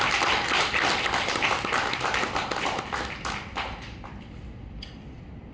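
Audience applauding, a dense patter of many hands clapping that dies away about three and a half seconds in, leaving quiet room tone.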